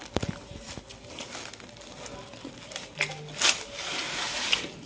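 Crinkling and rustling of a cardboard pizza box and the food in it as a slice is pulled loose by hand, with a few small clicks and knocks. The loudest knock comes about three and a half seconds in, followed by a second of rustling.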